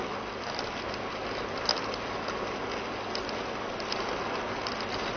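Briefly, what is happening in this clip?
Steady tyre and road noise of a car cruising at about 50 mph on a concrete slab toll road, heard from inside the car. Light knocks and ticks break through now and then.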